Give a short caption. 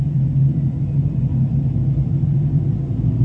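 A field of dirt-track sportsman modifieds with crate V8 engines running together at slow caution pace behind the pace truck, a steady low drone with no hard revving.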